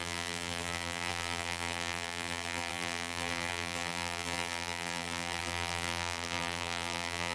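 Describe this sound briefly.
Band sawmill running steadily, its blade cutting lengthwise through an acacia log with a continuous hissing whine over the motor's hum.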